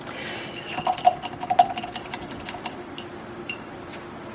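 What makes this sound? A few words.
painting supplies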